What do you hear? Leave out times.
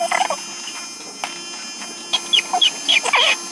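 Small electric pet trimmer running faintly with a steady hum.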